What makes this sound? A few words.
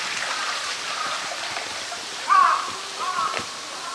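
splash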